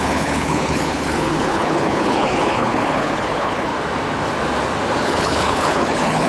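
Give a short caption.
Road traffic on a town street: a steady wash of car engine and tyre noise that swells a few times as cars pass.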